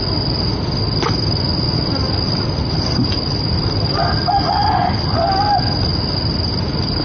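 Steady high-pitched chorus of insects shrilling without a break, with a faint bird call in three short notes between three and a half and five and a half seconds in.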